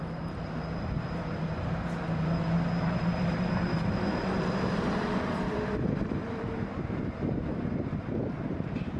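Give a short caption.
Electric trolleybus driving past on a city street: tyre and road noise with a steady high electric whine from its drive.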